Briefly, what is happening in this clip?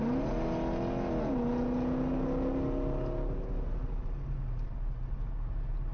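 A V8 car engine running at steady revs, with a few abrupt cuts where clips are joined.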